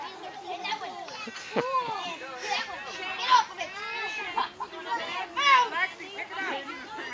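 Several young children's voices at once, chattering and calling out over one another as they scramble for piñata candy.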